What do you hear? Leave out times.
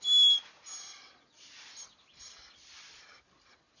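Dog whining.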